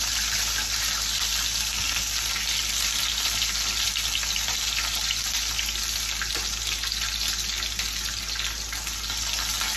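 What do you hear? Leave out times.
Onion pieces frying in hot oil in a skillet, a steady sizzle, with a few light knocks of a spatula as they are turned.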